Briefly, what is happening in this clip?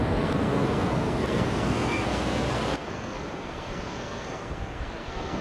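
Ocean surf breaking and washing, with wind buffeting the microphone.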